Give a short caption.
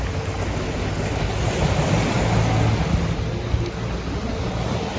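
Sea waves washing in, with wind on the microphone.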